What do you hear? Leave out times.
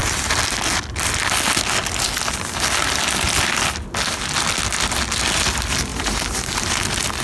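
Plastic packaging crinkling and crackling as it is handled and unwrapped.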